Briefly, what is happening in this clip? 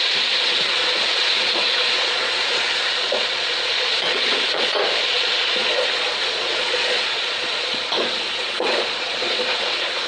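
Chicken pieces frying in oil with ginger-garlic paste and spices, sizzling steadily as a wooden spoon stirs them through the masala in the bhuna stage.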